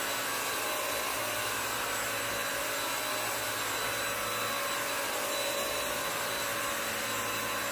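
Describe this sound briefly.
Bissell CrossWave Pet Pro wet-dry vacuum and mop running while it is pushed across a hard floor: a steady motor whine over a rushing hiss of suction and brush roll, holding the same pitch and level throughout.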